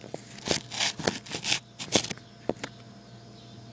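Irregular rustling, scraping and clicking from a handheld phone being moved and handled, over a faint steady low hum.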